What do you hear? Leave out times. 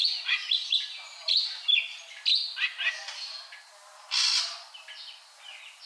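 Ashy drongo calling.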